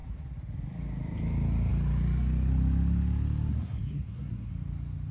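A motor vehicle engine's low hum swells about half a second in, holds for about two seconds and drops away sharply; a short, high falling squeak follows just after.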